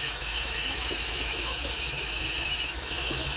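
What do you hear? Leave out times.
Steady hissing noise.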